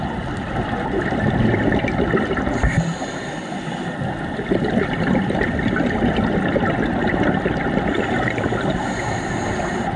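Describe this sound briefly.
Scuba regulator breathing heard underwater through a camera housing.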